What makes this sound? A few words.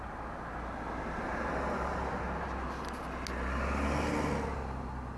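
traffic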